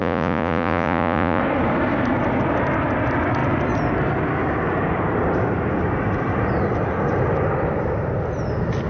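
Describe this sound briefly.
Two B-1B Lancer bombers flying over, a long, loud jet roar from their four turbofan engines, with a slowly sweeping hollow tone as they pass.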